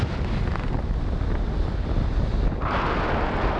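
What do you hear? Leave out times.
Wind buffeting a camera's microphone during a descent under an open parachute canopy: loud rushing wind noise that swells and eases in irregular gusts.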